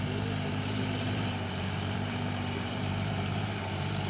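Eicher 557 4WD tractor's three-cylinder diesel engine running steadily under load, driving a rotavator through deep mud.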